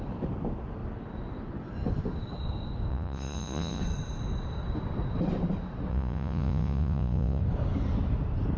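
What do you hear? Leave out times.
Berner Oberland Bahn metre-gauge train running with a steady low rumble.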